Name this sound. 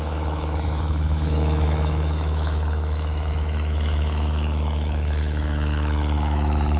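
vehicle engine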